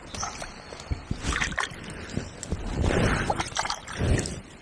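River water sloshing and splashing around a wading angler's legs as he shifts position in the shallows, with a swell of it about three seconds in and a short low slosh just after. A few sharp clicks of fishing tackle being handled come in between.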